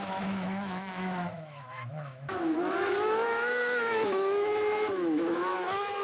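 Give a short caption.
Racing car engines: a Renault Clio rally car's engine drops steadily in revs as it slows for a bend.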